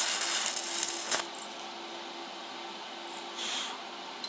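Stick welder arc crackling as a tack weld is laid on steel for a little over a second, then a second short burst of crackle about three and a half seconds in. A steady hum runs underneath.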